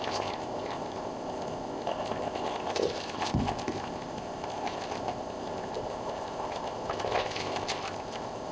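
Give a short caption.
Canoe paddle strokes.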